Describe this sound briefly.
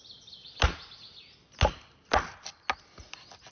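Wooden baton striking the spine of a 1075 carbon-steel bushcraft knife, driving the blade down through a knotty log: a series of sharp wooden knocks in bursts of a few strikes with short pauses between.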